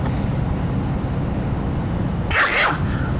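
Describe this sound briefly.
A 5.5-pound Pomeranian growling steadily while guarding food.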